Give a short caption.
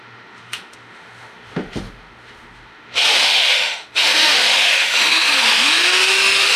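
Black+Decker Smart Select 5.0-amp jigsaw running free with no wood in it, its motor and blade started and stopped in four short runs.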